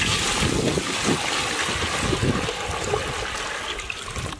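Water poured in a steady stream from a plastic bucket into a large aluminium cooking pot, splashing and frothing as the pot fills; the pouring stops just before the end.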